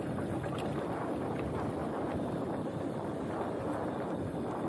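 Steady wind rush on the chest-mounted action camera's microphone during a fast mountain-bike descent, mixed with the tyres rolling over the dirt trail.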